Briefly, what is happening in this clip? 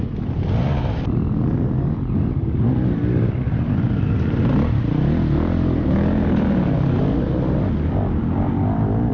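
Two-stroke Beta enduro dirt bike engine being ridden hard, revving up and down repeatedly as the throttle opens and closes.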